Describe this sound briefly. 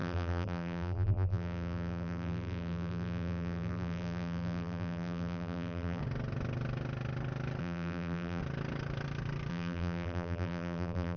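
Go-kart engine running at speed, heard from the driver's seat. It is loud and continuous, its pitch rising and falling gently as the throttle changes.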